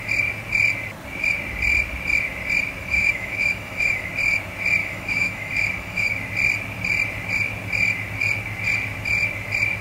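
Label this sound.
cricket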